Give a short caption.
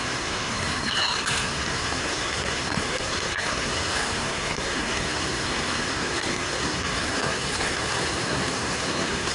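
Gas canister camp stove burning under a metal pot of water at the boil.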